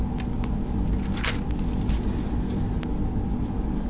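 Paper and vellum die-cut pieces handled by hand: faint ticks and small rustles, with one brief, louder paper rustle about one and a half seconds in.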